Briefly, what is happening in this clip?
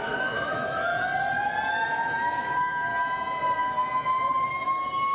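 Several fire engine sirens sounding together.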